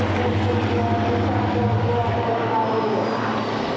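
Diesel engines of several racing trucks running at speed on a circuit, their engine notes shifting in pitch. The deep low rumble drops away about two and a half seconds in, leaving the higher engine tones.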